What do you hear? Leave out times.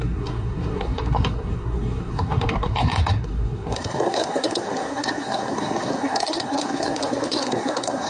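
Light clicks and taps of small screws, a hex key and 3D-printed plastic bed pulls being handled and fastened against an aluminium 3D-printer bed, over a faint steady background hum.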